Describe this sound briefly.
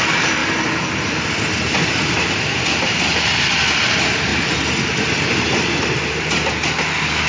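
Passenger coaches of an express train rolling past close by as it pulls out of the station, wheels clacking over the rail joints in a steady rumble.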